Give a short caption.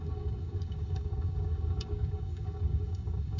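Wood fire burning in a Camp Chef Alpine wood stove with its damper opened: a steady low rumble with a few sharp pops of crackling wood.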